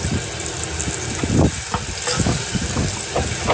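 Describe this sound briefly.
A perforated metal spatula stirs and scrapes chopped amaranth greens (sirukeerai) in a metal pan, giving irregular scrapes and clinks. Under it runs a steady sizzle from water just poured into the hot, oiled pan.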